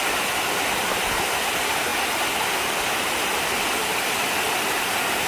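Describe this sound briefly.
Mountain waterfall cascading over granite into a rock pool: a steady, continuous rush of falling water.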